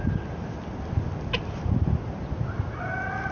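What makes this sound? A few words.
rooster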